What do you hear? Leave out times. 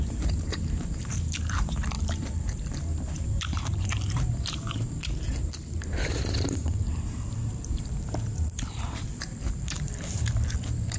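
A person eating soto ayam (chicken noodle soup with rice vermicelli and cabbage) close to the microphone: chewing and crunching with small clicks throughout.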